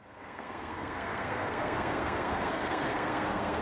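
Steady outdoor background rush, a noise without any tone or pitch, fading up gradually from near silence over the first couple of seconds.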